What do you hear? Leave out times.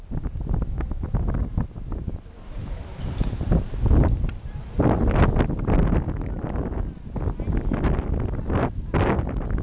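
Wind buffeting the camera microphone.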